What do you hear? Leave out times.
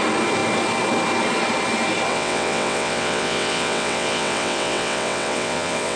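Lockheed TriStar's Rolls-Royce RB211 turbofans running at taxi power.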